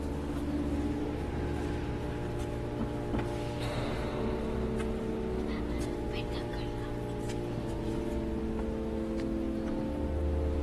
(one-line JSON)
{"title": "Bremen, St. Peters Cathedral, pipe organ practice", "date": "2010-07-22 14:33:00", "latitude": "53.08", "longitude": "8.81", "altitude": "20", "timezone": "Europe/Berlin"}